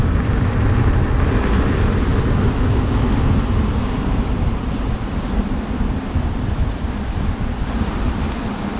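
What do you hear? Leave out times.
Wind rushing over the camera microphone of a rider moving on an electric unicycle.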